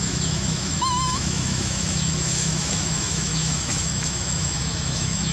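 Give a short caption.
Outdoor ambience: a steady high-pitched whine over a low rumble, with two short chirping animal calls.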